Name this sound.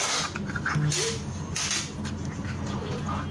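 knife scraping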